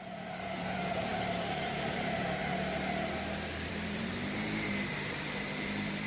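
A motor vehicle engine running steadily, swelling over the first second and then holding even.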